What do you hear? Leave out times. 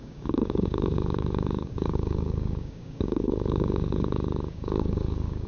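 Domestic cat purring close up.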